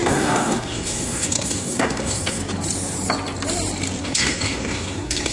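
Aerosol spray-paint can spraying in several short hissing bursts, with sharp clicks between them.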